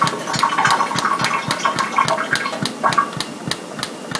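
Brita water-filter jug's lid flap clicking open and shut rapidly and evenly, about five times a second, while the jug is being filled.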